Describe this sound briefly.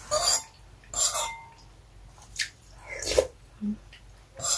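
Close-miked eating: a spoon scooping soft mung bean stew and rice from a bowl, and a person chewing.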